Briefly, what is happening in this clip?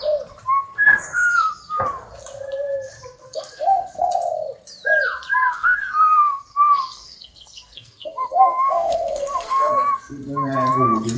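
Spotted doves cooing in their cages, a low soft coo repeated in short phrases several times.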